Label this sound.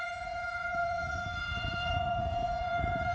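tornado siren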